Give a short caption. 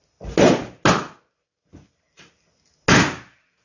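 Latex balloons being popped one after another.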